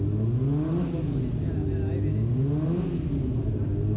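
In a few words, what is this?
motorcycle engine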